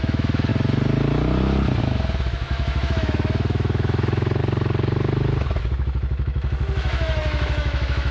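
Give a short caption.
ATV engine running hard on a trail ride, its pitch rising and falling several times as the throttle is opened and closed.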